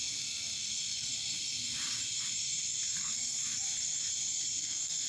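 Steady high-pitched chirring of night insects, such as crickets, over a low background rumble.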